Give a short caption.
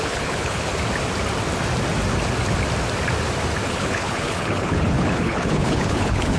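Steady rain falling.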